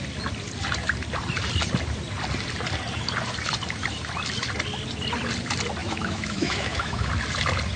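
Bare feet wading through shallow muddy floodwater, sloshing and splashing with each step in an irregular run of splashes.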